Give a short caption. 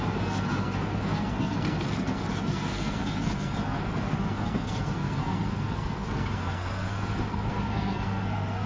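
Heavy diesel earthmoving machinery running hard, its engine note shifting several times.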